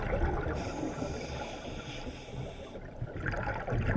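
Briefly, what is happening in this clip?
Scuba diver's open-circuit breathing heard underwater.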